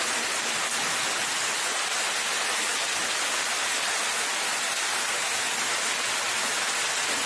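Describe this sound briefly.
Steady rain.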